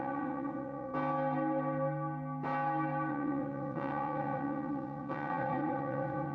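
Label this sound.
church bell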